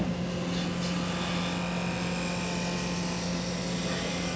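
A steady low electrical hum with a faint hiss.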